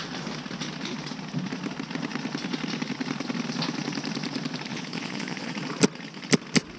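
Paintball markers firing: a steady rattle of rapid fire from further off, then four sharp, close shots in quick succession near the end.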